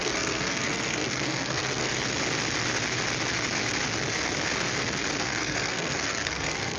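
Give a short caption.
North American T-28C's Wright R-1820 nine-cylinder radial engine running at low power, heard from inside the cockpit as a loud, steady roar mixed with airflow noise while the plane rolls along the runway.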